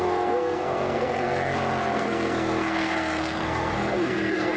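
V8 jet sprint boat engine running hard as the boat races through the course, its note holding fairly steady, dipping a little midway and rising again near the end, over the rush of the jet's spray.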